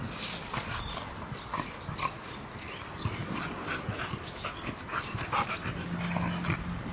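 Chow chows play-fighting on grass: scuffling and panting, with short whimpering calls. A low steady sound joins about five and a half seconds in.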